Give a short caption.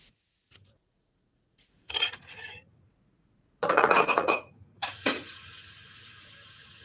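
Metal utensils and dishes clinking and clattering in several short bursts.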